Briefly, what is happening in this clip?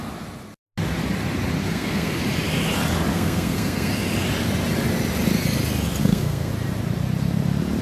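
City street traffic: motorcycles and cars passing with a steady engine rumble.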